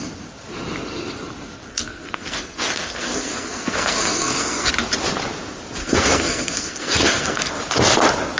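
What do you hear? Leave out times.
Irregular footsteps and scuffs of someone walking through a mine tunnel.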